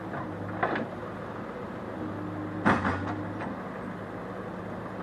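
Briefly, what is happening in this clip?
Backhoe loader's diesel engine running steadily, with clatters and knocks of rock as the bucket digs and dumps stone into a tractor trolley.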